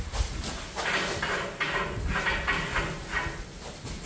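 Gasoline glugging out of a plastic gas can as it is poured into a race car's homemade fuel tank, in a quick run of gulps about three a second.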